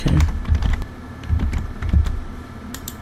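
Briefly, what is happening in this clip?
Typing on a computer keyboard in three short bursts of rapid key clicks.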